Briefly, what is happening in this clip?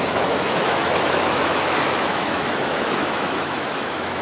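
Ocean waves washing continuously.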